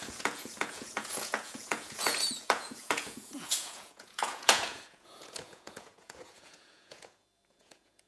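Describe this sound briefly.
Floor-standing bicycle pump worked in quick repeated strokes to inflate an AirSac air-cushion bottle protector.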